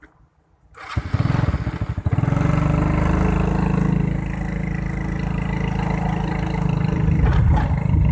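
A small motorbike engine starts abruptly about a second in, then keeps running steadily with a fast low pulse.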